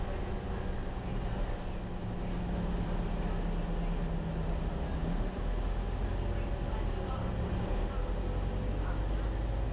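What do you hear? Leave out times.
Inside the cabin of a moving 2003 Gillig Phantom transit bus: a steady, loud drone of the engine, drivetrain and road noise.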